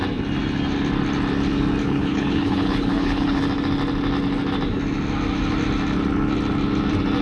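Home-built repstrap 3D printer running with a steady mechanical hum that holds one low pitch throughout.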